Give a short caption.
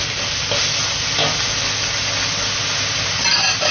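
Minced pork frying in a hot wok, with a steady sizzling hiss. A metal spatula repeatedly scrapes and taps against the wok as the meat is stirred, in runs of sharp clicks with calmer stretches of sizzle between them.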